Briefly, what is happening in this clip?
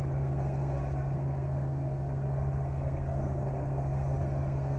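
Helicopter cabin noise in flight: the engine and rotors droning steadily under a strong low hum.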